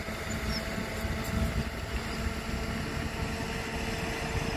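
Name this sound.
dump truck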